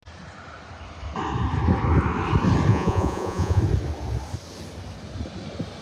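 A semi-truck with a trailer driving past on the road, its engine and tyre noise swelling about one and a half seconds in with a steady whine, then easing off near the end.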